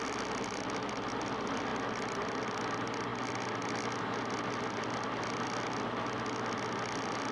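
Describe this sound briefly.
Cessna 150's four-cylinder piston engine and propeller running steadily in flight over a constant rush of wind.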